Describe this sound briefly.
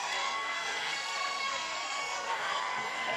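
High school football crowd in the stands, with many voices talking, shouting and cheering at once, among them higher-pitched yells of young people.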